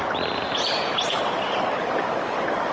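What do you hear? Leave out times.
Shallow stream running steadily over gravel.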